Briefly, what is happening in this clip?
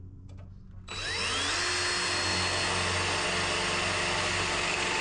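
Power drill boring a hole in the truck's grille area.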